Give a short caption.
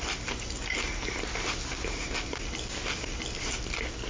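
Close-miked mouth sounds of a person eating soft purple candy: a steady run of bites, chewing and wet mouth clicks.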